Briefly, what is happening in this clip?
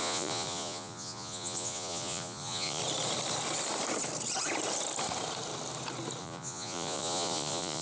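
Axial SCX10 scale RC truck driving across a wet lawn: its electric motor and geared drivetrain running while the tyres brush through the grass.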